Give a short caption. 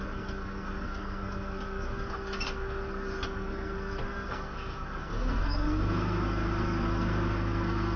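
John Deere 310SG backhoe's diesel engine running, heard from inside the cab.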